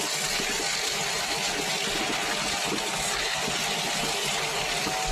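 Chicken and vegetable filling sizzling in a frying pan as it is stirred: a steady hiss with a few light scrapes and taps of the spoon against the pan.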